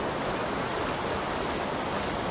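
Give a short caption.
Waterfall pouring into a bathing pool, a steady rush of falling water.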